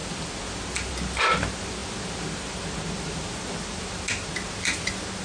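A handful of short, light clicks from small fly-tying scissors working at the deer-hair wing, the loudest about a second in, over a faint steady hum.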